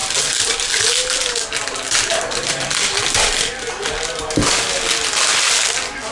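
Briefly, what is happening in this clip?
Foil wrappers of Topps Series 1 jumbo baseball card packs crinkling and tearing as the packs are ripped open by hand, with irregular sharp crackles throughout.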